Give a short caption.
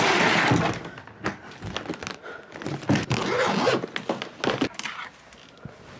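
Handling noises: a series of knocks, thuds and rustles as a woman gets out of bed and moves about.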